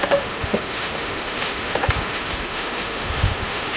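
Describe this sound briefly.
Chickens clucking in short repeated calls.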